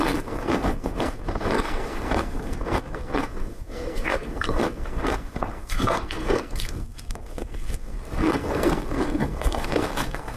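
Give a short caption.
Ice chunks coated in matcha and milk powder being bitten and chewed in big bites.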